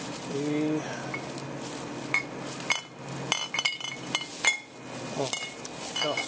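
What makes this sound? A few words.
glass bottles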